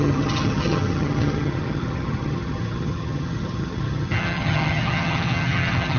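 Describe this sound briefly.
Road traffic for most of the stretch.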